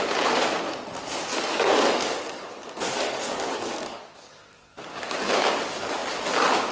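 Inflated latex balloons rubbing and squeaking against each other as long twisted 260 balloon loops are pushed into a cluster of round balloons. A sharper squeak comes about one and a half seconds in and another near the end.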